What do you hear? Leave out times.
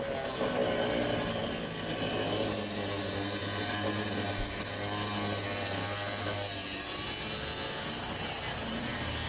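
Power cutting tools biting into the steel cab of a 1983 Toyota HiLux pickup, the motor's pitch rising and falling as it loads up under the cut.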